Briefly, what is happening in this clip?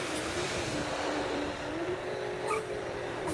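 Dump truck unloading a load of 1-inch-minus crushed stone: its engine runs at raised revs, its pitch rising and falling.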